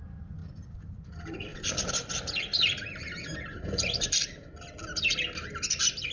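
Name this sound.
budgerigar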